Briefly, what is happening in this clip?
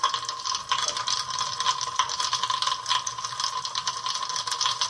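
Rapid, irregular crackling of many tiny pops: blobs of manganese heptoxide igniting in small explosions where they meet the ethanol layer over sulfuric acid and potassium permanganate, the 'chemical thunderstorm in a beaker'.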